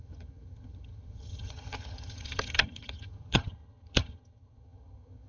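Car tyre rolling slowly over liquid detergent pods on asphalt: a rising gritty crunch under the tread, then the pods burst in four sharp pops about one and a half, two and a half, three and a half and four seconds in, over a low steady hum.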